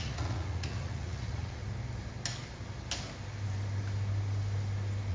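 A cooking utensil clinking and scraping against a nonstick wok as pork adobo is stirred, a few separate knocks with a quick cluster near the end. Under it runs a steady low hum that gets louder about two-thirds of the way through.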